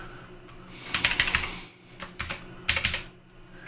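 Computer keyboard typing: three short bursts of keystrokes, starting about a second in, with brief pauses between them.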